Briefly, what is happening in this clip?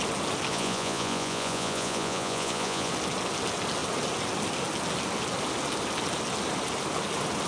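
Steady rain falling: an even hiss with a few sharper drop ticks here and there.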